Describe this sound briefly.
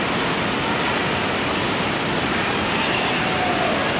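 Steady rush of water filling an indoor water park hall, with faint distant voices now and then.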